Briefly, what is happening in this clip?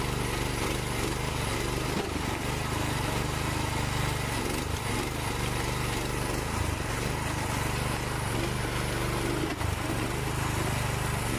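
Small engine of an A23M mini excavator running steadily while the machine digs with its bucket.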